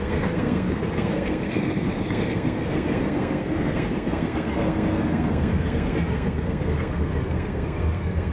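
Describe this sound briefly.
Diesel-hauled train of empty flat wagons rolling past with a steady rumble and wheel clatter.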